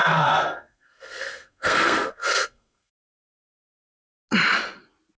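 A man breathing hard: about five short, forceful breaths through mouth and nose, one at the start, three in quick succession around the middle, and one more near the end, with silence between.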